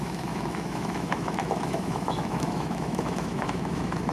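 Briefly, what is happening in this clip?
Diesel engine of a 1985 MAN SL200 city bus running as the bus pulls slowly away across a gravel yard, growing louder as it comes nearer, with small crunches and clicks from the tyres on gravel.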